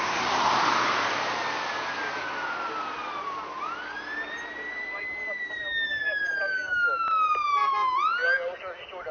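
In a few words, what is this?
siren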